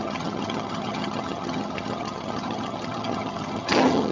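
Large cruiser motorcycle engine idling steadily in neutral, running smoothly enough that nickels stand balanced on edge on the engine. A short, loud burst comes near the end.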